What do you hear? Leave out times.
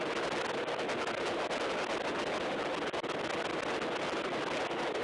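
Hail and rain hitting the roof and windshield of a moving vehicle, heard from inside the cabin as a loud, steady, dense pelting with no letup.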